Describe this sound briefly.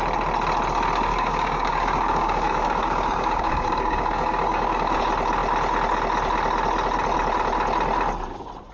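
Ford 6.9-litre IDI V8 diesel idling steadily in a bullnose pickup.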